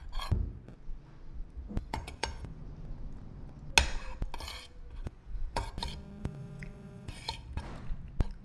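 Spoon and fork scraping and clinking against a plate as the last grains of rice are scooped up: a string of short clicks and scrapes, with a longer scrape about four seconds in.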